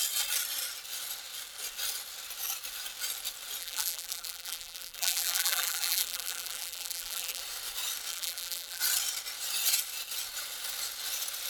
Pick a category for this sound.
Sound effects > Objects / House appliances